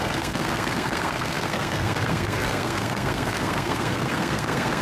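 Heavy rain falling steadily on the canvas of a wigwam, heard from inside.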